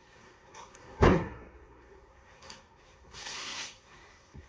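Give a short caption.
Sofa being folded down into a sleeper bed.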